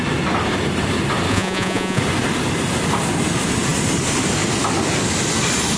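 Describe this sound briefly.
Empty grain hopper wagons rolling slowly past: a steady rumble of wheels on the rails with occasional faint clicks.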